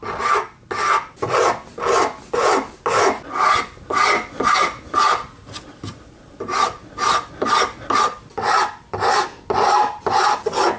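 Hand rasp scraping across the end grain of a wooden plane body in steady back-and-forth strokes, about two a second, with a brief pause about five and a half seconds in.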